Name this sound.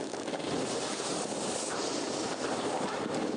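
traffic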